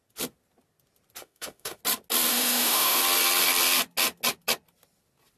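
Cordless impact driver running for about a second and a half as it drives a screw into a wooden trim strip, with a few sharp handling clicks before and after.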